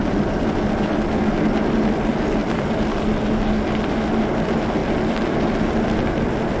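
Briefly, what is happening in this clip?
Electric bike riding on wet pavement: a steady hub-motor whine over the hiss of tyres on the wet road and wind rushing past.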